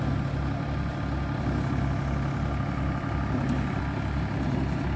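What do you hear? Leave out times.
Tractor engine running steadily, driving a Dasmesh paddy thresher through its PTO shaft. The thresher's drum whirs at constant speed as bundles of rice sheaves are fed in.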